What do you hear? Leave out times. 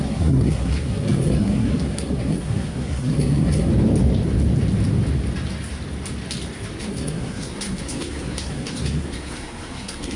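Steady heavy rain falling.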